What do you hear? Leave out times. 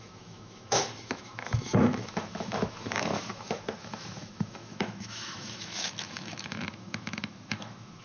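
Hands handling cardboard firework tubes and boxes: rustling and scraping of packaging, with scattered knocks as pieces are picked up and set down.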